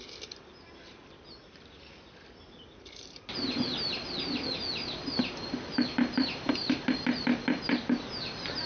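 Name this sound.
chicken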